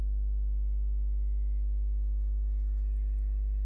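Steady low electrical hum at mains frequency with a stack of overtones above it, unchanging in level and pitch.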